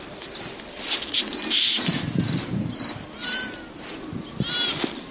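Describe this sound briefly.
A young goat kid bleating several times, high-pitched.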